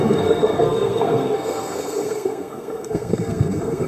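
Underwater recording of scuba divers' regulators, with exhaled bubbles gurgling and crackling.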